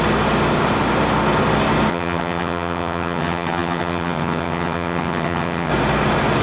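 Steady rumble and hiss of distant road traffic, with a low, even hum underneath.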